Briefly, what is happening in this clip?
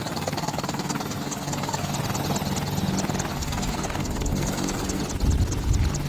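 Helicopter running, its rotor chopping in a fast, even beat over a steady engine drone.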